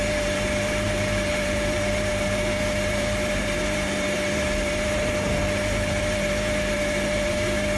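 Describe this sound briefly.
Primus RS16 front-loading washing machine turning its drum through a wash, a steady motor hum with a constant whine.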